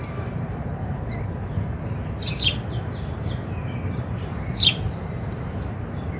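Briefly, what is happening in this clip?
Sparrow chirping.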